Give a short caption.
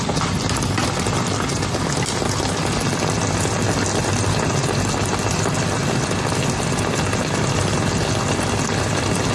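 Chilli-paste sauce bubbling and sizzling in a pan of stir-fried clams and basil: a steady crackling simmer over a low hum.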